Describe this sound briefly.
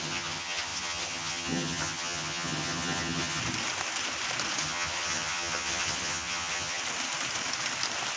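Steady rain falling during a thunderstorm, an even hiss.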